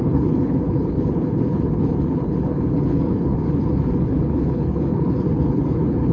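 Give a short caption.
Steady cabin noise of a JetBlue Airbus A320-200 in flight, heard inside the cabin: an even, low rush of engine and airflow noise from its IAE V2500 turbofans, with a faint steady tone above it.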